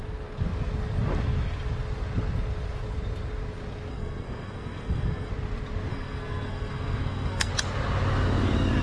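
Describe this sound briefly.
Wind buffeting an action camera's microphone on a moving bicycle, over the rolling of tyres on an asphalt bike path, with a faint steady tone underneath.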